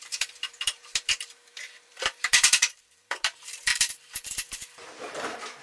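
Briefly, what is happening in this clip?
Knocks and taps on an old wooden kitchen wall cabinet as it is worked loose.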